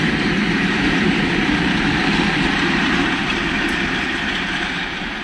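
A coupled line of VL11 and VL10K electric locomotives rolling past on the rails, a steady rumble of wheels and running gear. The last locomotive goes by and the noise fades away from about three seconds in.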